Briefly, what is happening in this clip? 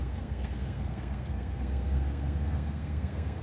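Diesel railcar train pulling slowly out of the station with its engine running, a steady low drone.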